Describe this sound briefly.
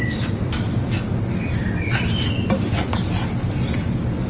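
A spatula scraping and clinking against a pan while stirring a dry, crumbly spiced potato filling, with a few sharp clicks and faint bird chirps behind.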